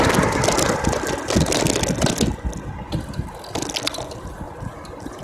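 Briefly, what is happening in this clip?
Wind buffeting the microphone of a bicycle-mounted camera while riding, with tyre and road noise and scattered sharp rattles and knocks from the bike over bumps.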